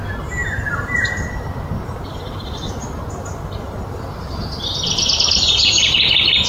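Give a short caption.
Outdoor birds calling.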